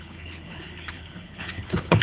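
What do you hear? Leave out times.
Two kittens play-fighting on cardboard: their claws and paws scratch and scrabble in quick, irregular scrapes.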